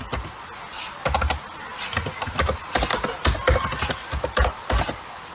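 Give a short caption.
Typing on a computer keyboard.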